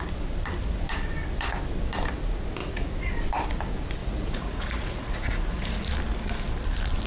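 Wooden spoon scraping and tapping a glass bowl as a chunky, wet red marinade is dolloped onto a slab of raw beef, then squelching as it is smeared over the meat by hand. A run of small irregular clicks and soft wet slaps, with one short clink about a second in.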